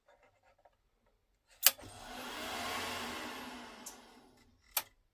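A Worcester Bosch gas boiler switched on with its fan and gas valve disconnected: a sharp click, then a whirring rush that swells and dies away over about three seconds, and another click near the end. The boiler is blowing its glass fuse, a fault the engineer traces to its pump.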